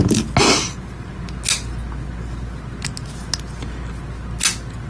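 Two sharp metallic clicks about three seconds apart, with a short scratchy rustle of handling just before, from a CRKT Crossbones IKBS bearing-pivot pocketknife being flicked open and locked. The lock face has just been coated with Sharpie to cure its lock stick, and it now releases cleanly.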